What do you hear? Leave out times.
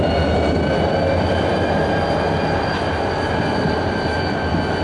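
Union Pacific diesel switch locomotive rumbling as it hauls a cut of cars through the yard under radio remote control, echoing under a bridge, with a steady high whine over the engine.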